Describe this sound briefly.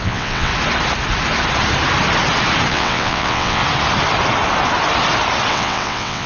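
Volcanic eruption.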